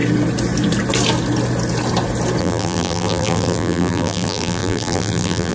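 Kitchen faucet turned on, water running into a stainless steel sink and splashing as a cup is rinsed under the stream, with a sharp knock about a second in.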